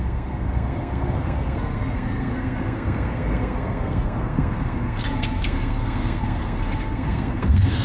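Steady low hum of a sewing workroom while tartan shirt fabric is handled on a worktable, with a few light clicks and a single thump near the end followed by a hiss.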